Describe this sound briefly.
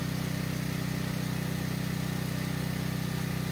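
Small engine running steadily at one constant speed, an even, unchanging hum with no revving.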